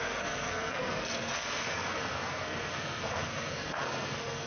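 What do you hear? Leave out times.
Demolition excavator's engine and hydraulics running steadily while its metal jaws tear into the building.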